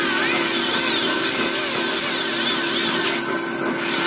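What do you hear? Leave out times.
Hand-held electric drill boring into a small aluminium part, the motor running in bursts with short high squeals from the bit cutting the metal.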